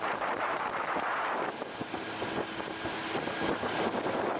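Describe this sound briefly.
Bass boat underway on open lake water: wind buffets the microphone over the rush of water along the hull, rising and falling in surges, with a faint steady hum from the outboard motor.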